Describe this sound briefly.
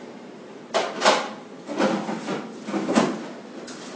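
A few knocks and clatters from a derma roller's plastic case being set into a UV germicidal cabinet and the cabinet being shut.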